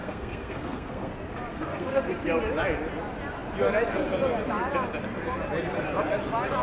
Den Haag, Nederlands - Den Haag station
Den Haag station. One person playing the station piano.